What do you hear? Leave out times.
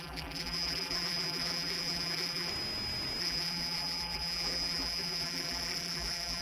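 Multiplex Easystar's electric motor and pusher propeller whining in flight, heard from the onboard camera with a heavy rush of wind over its microphone.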